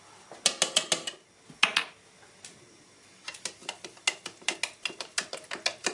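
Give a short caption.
A long plastic spoon stirring yeast into water in a plastic measuring jug, with quick, rapid clicks and taps as it knocks against the jug's sides.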